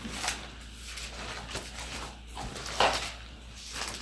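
Pages of a Bible being turned while leafing through it: soft paper rustles about a second apart, the loudest about three seconds in.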